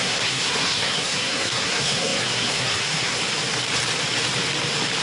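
Steady light rain falling, an even hiss that holds at the same level throughout.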